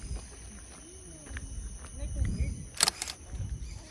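Low rumble of a handheld phone microphone being moved about, with faint voices in the background and two short hiss-like noises just after three seconds.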